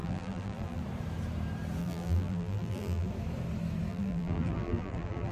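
Street traffic: a motor vehicle's engine running close by as a steady low hum, its tone changing about four and a half seconds in.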